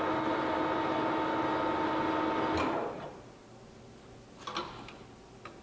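Nardini MS1440 geared-head engine lathe running at 1800 rpm, a steady whine of several tones. About three seconds in there is a click and the spindle winds down, stopping within about half a second. A few light clicks follow near the end.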